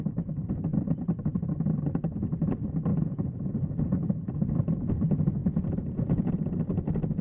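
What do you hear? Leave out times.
Bobsleigh running down an ice track, heard from on board: a steady low rumble of the steel runners on the ice.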